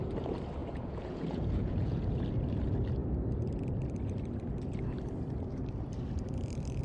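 Steady wind rumbling on the microphone over small waves lapping at a gravel lake shore.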